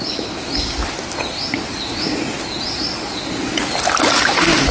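A high, short chirping call, rising and then held, repeats about every half second over the stream's background. Near the end come scattered splashes and rustling as a line with a small trap is swung out into the shallow stream.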